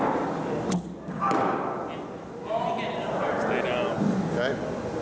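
Sharp knocks echoing in a large indoor hall: one at the start, two more a little after half a second in, and another near the end, with faint distant voices in between.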